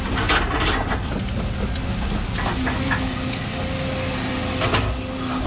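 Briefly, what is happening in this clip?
Volvo EC220 excavator's diesel engine and hydraulics working under load, heard from inside the cab: a steady hum with a hydraulic whine that rises and falls as the boom and swing move.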